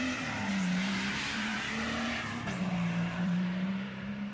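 Off-road 4x4's diesel engine at hard throttle, blowing black smoke as it accelerates past and pulls away. The engine note holds steady and steps down in pitch twice, about half a second in and again near three seconds in, with loudness easing off near the end.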